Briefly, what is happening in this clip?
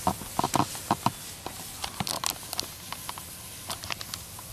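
A pressure washer runs with a steady low hum while spray spatters on clay barrel roof tiles.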